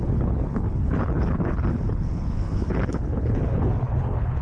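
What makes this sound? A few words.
wind noise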